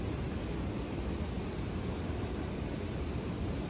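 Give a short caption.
Steady rushing of a fast mountain river: a loud, even water noise, heaviest in the low end, with no let-up.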